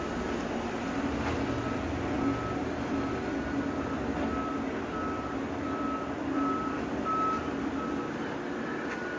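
A vehicle's reversing alarm beeping at one steady pitch, about two beeps a second, over a low, steady engine rumble.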